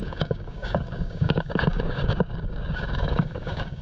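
Stand-up paddleboard paddles stroking through choppy water, with irregular splashes and slaps of water against the boards and some wind buffeting the microphone.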